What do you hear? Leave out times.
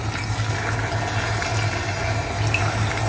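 Raw chicken pieces sizzling gently in oil that is only just starting to heat.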